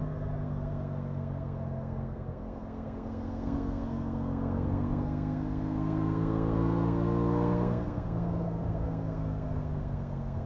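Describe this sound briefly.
Aprilia Tuono 660's parallel-twin engine heard from the rider's seat on the move.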